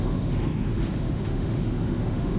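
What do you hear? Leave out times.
Nagasaki Electric Tramway streetcar running along the street, heard from inside at the front: a steady rumble of wheels and running gear with a constant hum.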